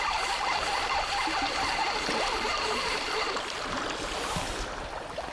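River water lapping and trickling at a pebble bank, a low steady wash.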